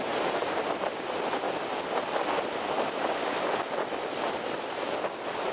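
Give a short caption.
Wind rushing over the microphone of a vehicle driving along a road at speed, with road noise underneath: a steady, fluttering rush with no clear engine tone.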